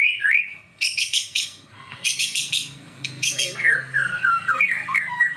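White-rumped shama singing: clear whistled notes that rise and fall, broken by quick runs of sharp clicking notes.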